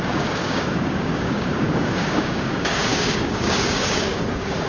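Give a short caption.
Wind buffeting the microphone over the steady wash of sea water and waves.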